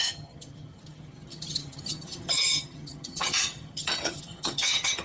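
Stainless steel spoons and a ladle clinking and scraping against ceramic plates and a soup bowl as food is served, in short clatters near the start, about two and a half seconds in, and several more over the last two seconds.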